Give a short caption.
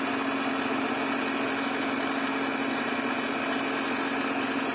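Abrasive cut-off grinding disc on a machine spindle grinding the tooth slots of a steel gear blank: a steady, unbroken grinding with a constant whine, the disc under load in the cut.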